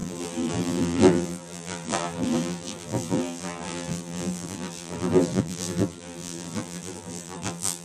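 A group of students talking over one another without clear words, with scattered knocks and clatter as they move about the room.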